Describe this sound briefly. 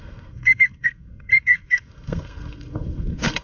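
Wigeon-style whistles, three short clear notes at a time, repeated in four quick sets.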